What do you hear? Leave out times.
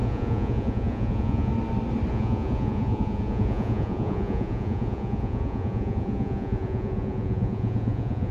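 Seibu 2000 series electric train running, heard from inside the car: a steady low rumble with traction motor and gear whine that falls slowly in pitch as the train slows.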